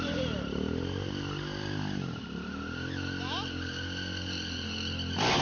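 Stunt motorcycle engine revving, its pitch falling and climbing again several times as the rider holds the bike through a wheelie. Near the end a loud rush of noise breaks in, typical of a rear tyre skidding on the pavement.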